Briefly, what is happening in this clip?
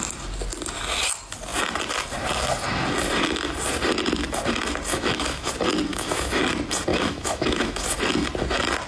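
Close-miked crunching and chewing of mouthfuls of white shaved ice.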